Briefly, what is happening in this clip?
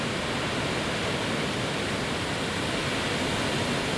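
Big storm waves on Lake Superior breaking continuously on the shore, a steady dense wash of surf.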